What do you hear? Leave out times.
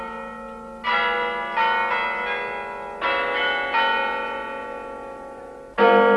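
Tuned bells playing a slow tune one stroke at a time, each note ringing out and fading before the next.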